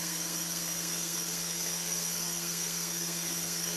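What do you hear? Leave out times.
Internal grinding machine running steadily as its small pink wheel grinds the bore of a workpiece turning in the chuck. A constant high-pitched spindle whine over a steady low motor hum, with the hiss of coolant splashing on the work.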